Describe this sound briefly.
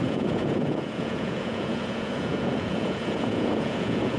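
Diesel engine of an International 4200 crane truck running steadily, driving the hydraulic crane as the boom is raised and swung. Wind gusts on the microphone.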